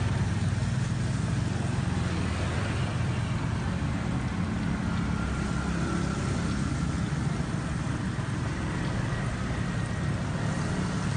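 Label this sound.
deep frying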